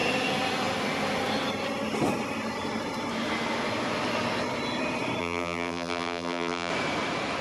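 Queensland Rail electric multiple-unit train running away along the track, its traction whine slowly falling in pitch under a steady hiss of rain. A single sharp knock comes about one and a half seconds in.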